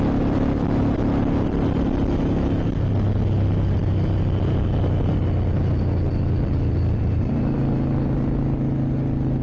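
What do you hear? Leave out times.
Honda Shadow VLX 600 V-twin engine running under way.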